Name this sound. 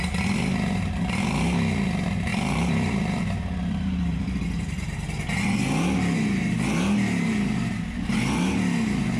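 motorcycle engine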